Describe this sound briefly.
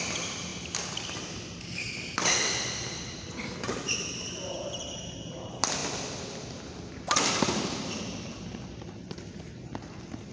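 Badminton rally: rackets smacking a shuttlecock in a string of sharp hits, with high squeaks of court shoes on the floor mat, echoing in a large hall.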